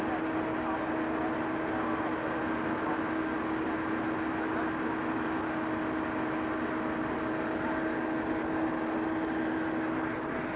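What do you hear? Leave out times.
Steady mechanical drone of running engines with a constant, unchanging hum.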